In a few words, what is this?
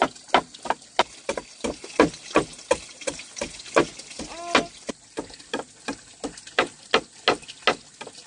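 knife chopping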